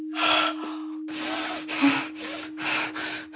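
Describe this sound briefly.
A person breathing raggedly.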